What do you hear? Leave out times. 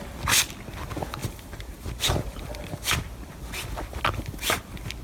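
Jack Russell terrier burrowing its muzzle through deep snow.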